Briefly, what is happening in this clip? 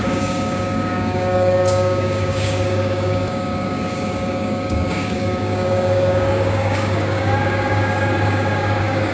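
Reishauer RZ 362A gear grinding machine running with a steady low hum and a constant tone.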